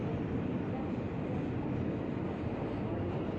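New York City subway train running on track: a loud, steady rumble and rattle of wheels and rails.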